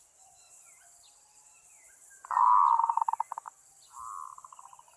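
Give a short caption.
Zebra dove (merbok) cooing.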